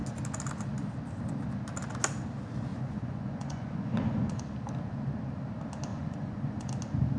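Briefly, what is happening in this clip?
Computer keyboard typing and mouse clicks, irregular and scattered, with a few sharper clicks standing out, over a steady low hum.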